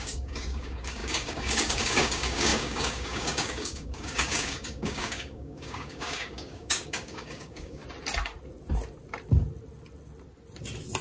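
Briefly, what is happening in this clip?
Someone rummaging off-camera for cookie packages.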